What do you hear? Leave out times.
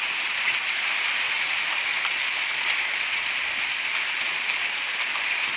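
Hail and heavy rain falling on corrugated roofing, a dense steady noise.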